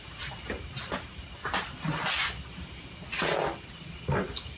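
Rustling and light handling sounds of a paper towel being fetched, the loudest about two and three and a half seconds in, over a constant high-pitched ringing tone with short repeated chirps.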